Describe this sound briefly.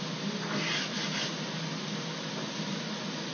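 A hand-held block rubbed along the top edge of a plywood sheet in three or four separate scraping strokes.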